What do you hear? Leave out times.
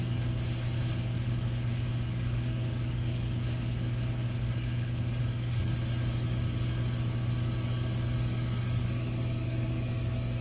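A steady, low machine hum with several constant tones over it, unchanged throughout.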